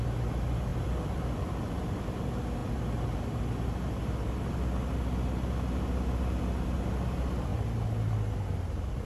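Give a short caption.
Cessna 150's Continental O-200 four-cylinder engine and propeller droning steadily, heard inside the cabin with airflow noise, on final approach.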